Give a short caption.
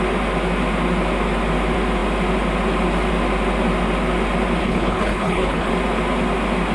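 Steady hum and whir of a stationary PESA Acatus electric multiple unit's onboard equipment running while the train stands at a station, a constant noise with several fixed tones and no change in level.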